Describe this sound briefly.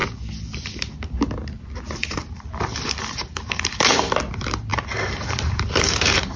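Clear plastic shrink-wrap being torn and peeled off a small cardboard earbuds box by gloved hands, crinkling throughout.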